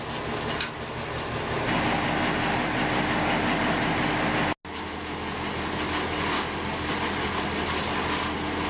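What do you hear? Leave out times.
Grain mill running as it grinds grain into meal: a loud, steady mechanical rumble with a rapid clatter.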